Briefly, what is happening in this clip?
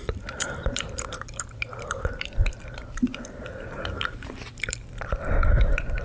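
Close-miked mouth sounds: a dense, irregular run of wet clicks and smacks with chewing, and a few soft low bumps on the microphone.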